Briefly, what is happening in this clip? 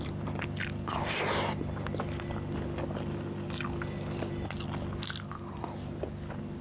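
Close-miked chewing and wet mouth clicks of someone eating rice and curry by hand.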